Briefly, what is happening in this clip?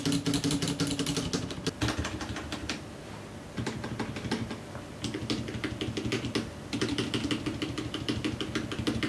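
Rapid key presses on a FILCO Majestouch Ninja TKL with Cherry MX Red linear switches, mostly bare switches with the keycaps removed, before its dampening mod and stabiliser lubrication. A dense clatter with brief pauses.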